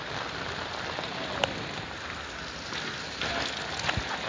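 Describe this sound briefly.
Heavy rain falling on a flooded street.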